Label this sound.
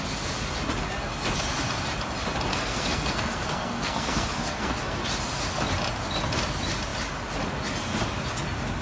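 steam train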